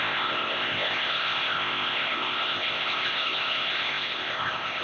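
Metal-working lathe running while a twist drill in the tailstock bores into the spinning workpiece: a steady mechanical noise with a thin, steady high whine.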